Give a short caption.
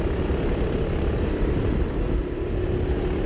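Kart engine running hard, heard from the driver's seat, its pitch rising and falling with the throttle through the corners over a dense low rumble.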